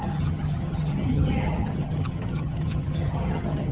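Restaurant background noise: a steady low rumble with faint voices behind it.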